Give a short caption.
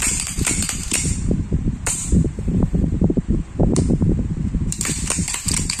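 Reassembled Rock Island Armory 1911 pistol being worked by hand, its action freshly cleaned and oiled: sharp metallic clicks and clacks of the slide and action.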